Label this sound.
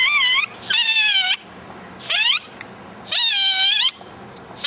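straw squeaker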